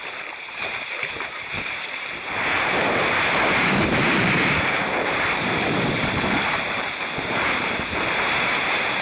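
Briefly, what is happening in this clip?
Rushing water and wind buffeting the microphone as a surf craft rides a breaking wave.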